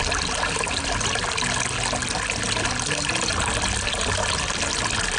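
Water from a pump-fed terracotta-bowl fountain pouring steadily from the spouts and splashing into the bowls below, with many small droplet splashes.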